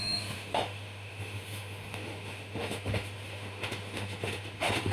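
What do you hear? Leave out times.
An adult cat and a kitten wrestling on a bed: faint, scattered rustles of paws scrabbling on the sheets and pillow, with a few sharper light knocks, over a steady low hum.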